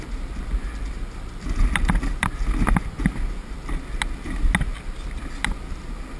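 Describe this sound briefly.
Wooden sled running over a packed-snow trail: a steady low rumble from the runners.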